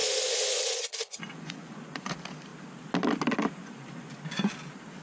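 Cordless drill running steadily on the bolts of a cast-aluminium jet-ski exhaust pipe, stopping just under a second in. Then metallic clinks and a short clatter as the pipe sections are handled and pulled apart.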